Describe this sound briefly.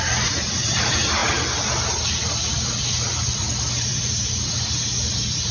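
Airbrush hissing steadily as it sprays paint in thin layers, with a steady low hum beneath.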